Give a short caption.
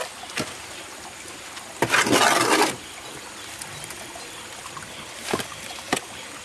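Shallow stream trickling over stones, with occasional scrapes and knocks of hand tools working wet concrete.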